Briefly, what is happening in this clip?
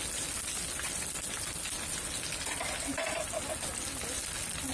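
Chicken pieces and grated coconut frying in plenty of oil in a wok.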